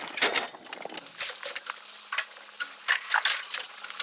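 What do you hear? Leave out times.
Steel sheep sorting chute and its sort gate clinking and rattling as ewes are pushed through it, with many sharp metal knocks.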